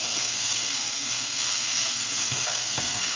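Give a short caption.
Garlic paste sizzling steadily in hot oil in a nonstick pot while a silicone spatula stirs and scrapes it.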